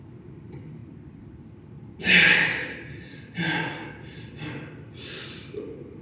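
A man breathing hard from exertion, with four forceful exhales about a second apart from a little over one and a half seconds in. The first exhale is the loudest and the later ones are weaker.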